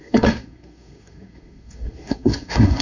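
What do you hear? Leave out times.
Cloud slime being squished and stretched by hand, making irregular sticky crackles and pops.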